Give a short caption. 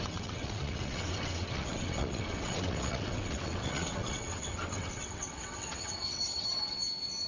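Freight wagons of a train rolling past close by, with wheels rumbling and clattering on the rails.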